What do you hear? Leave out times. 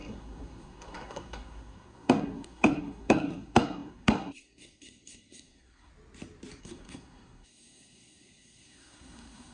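Hand hammer striking a glowing billet of fishing-hook Damascus steel on a steel anvil.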